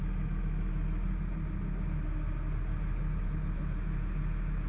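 Boom-truck crane's engine running steadily as it holds a lattice windmill tower on its hook.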